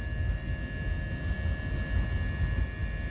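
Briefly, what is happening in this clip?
Airbus A319 jet engines at take-off thrust, heard from inside the cabin over the wing: a loud, steady low rumble with a high steady whine, through the take-off roll and lift-off.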